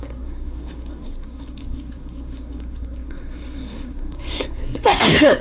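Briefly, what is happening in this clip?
Cooked crab being picked apart by hand and eaten: faint clicks and crackles of shell and chewing over a steady low hum.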